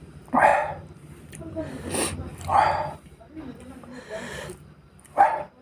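Three short, loud voice-like calls, about two seconds apart.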